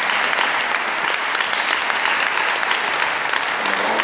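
Ringside crowd applauding steadily: many hands clapping at once.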